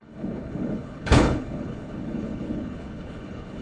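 Steady running rumble heard inside a moving train, with one sharp, loud knock about one and a half seconds in.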